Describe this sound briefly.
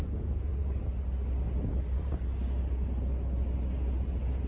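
Wind buffeting the microphone aboard the moving Staten Island Ferry: a steady low rumble with a rush of wind and water over it.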